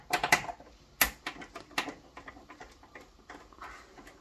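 Small screwdriver working the tiny screws out of a turntable's play-switch mounting: a string of light clicks and ticks, the sharpest in the first two seconds, then fainter irregular ticking.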